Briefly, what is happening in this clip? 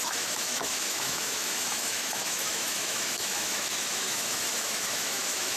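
Steady hiss with a few sharp clicks and taps from a cardboard phone box and its inner tray being handled.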